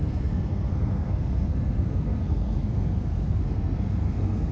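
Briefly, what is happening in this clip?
Airbus A319 cabin noise: a steady low rumble of engines and rushing air, heard from inside the cabin.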